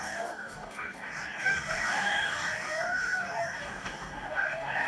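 A large flock of roosters crowing over one another, many calls overlapping at once, with clucking among them.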